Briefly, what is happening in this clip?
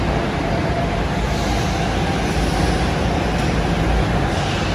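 Go-karts running on an indoor track.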